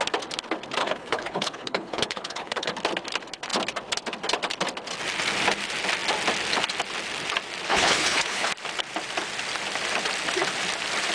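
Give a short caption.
Heavy hail of 2–3 cm stones and rain pelting down in a violent thunderstorm.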